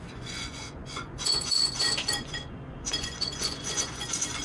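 Light clinks and rattles of kitchenware being handled. A couple of louder clinks come about one and a half seconds in, and a run of small ticks near the end.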